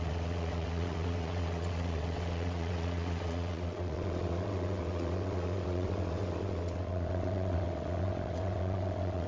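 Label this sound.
boat engine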